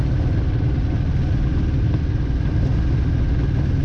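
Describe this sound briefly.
Motorcycle engine running steadily at cruising speed, heard from on the bike, under a constant rush of wind and road noise.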